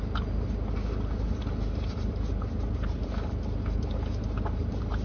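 Doberman licking a puppuccino of whipped cream from a small cup: faint, irregular wet licking clicks over a steady low hum.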